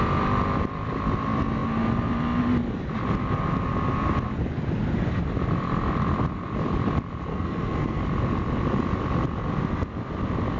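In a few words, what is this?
motorcycle engine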